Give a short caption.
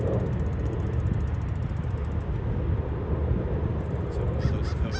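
Steady low rumble of outdoor background noise, with several short bird calls scattered through it.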